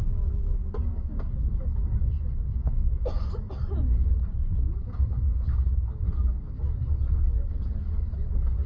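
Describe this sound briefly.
Moving passenger train heard from inside a coach: a steady low rumble of wheels on rails, broken by irregular sharp knocks from the wheels on the track.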